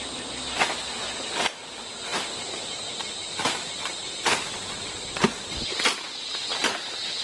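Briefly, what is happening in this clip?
A steady, high-pitched drone of forest insects runs under about a dozen irregular sharp snaps and crackles of dry bamboo litter and stems. These come from hands working through the undergrowth while gathering bamboo shoots.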